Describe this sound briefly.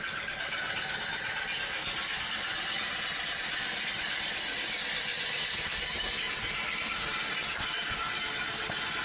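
Steady background hiss.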